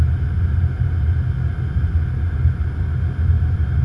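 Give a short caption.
Steady low rumble of airflow and engines inside an Airbus A330-200 cockpit on short final approach.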